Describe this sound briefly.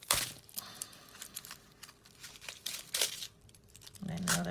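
Clear plastic tape being picked and peeled loose around the sides of a small plastic seed-bead container, crinkling, with scattered sharp clicks of the plastic.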